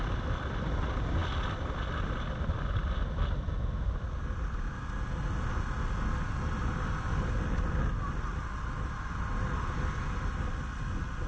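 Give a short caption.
Yamaha MT-07's parallel-twin engine running while riding, with wind noise buffeting the camera microphone.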